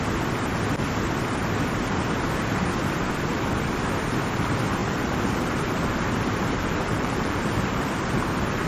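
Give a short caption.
Waterfall: a steady, deep rush of falling water.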